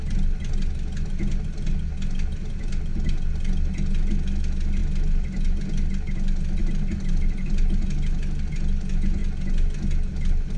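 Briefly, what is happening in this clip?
Nissan CA18DET 1.8-litre twin-cam turbocharged four-cylinder idling on a cold start.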